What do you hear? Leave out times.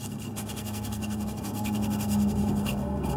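Light scratching and rubbing of a pen or brush tip on textured watercolour paper.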